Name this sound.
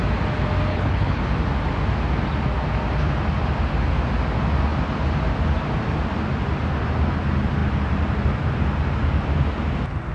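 traffic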